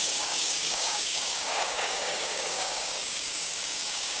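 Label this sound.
spray gun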